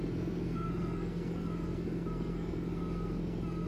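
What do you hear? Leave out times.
Steady low drone of heavy container-terminal machinery at a gantry crane working a container train.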